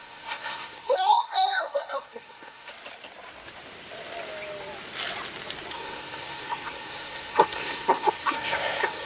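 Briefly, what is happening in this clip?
Farm fowl calling.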